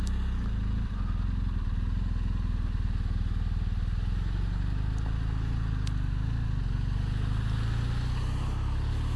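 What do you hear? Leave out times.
BMW R1250 GS Adventure's boxer-twin engine running at low speed as the motorcycle rides through standing floodwater, with the hiss of wet tyres and spray underneath.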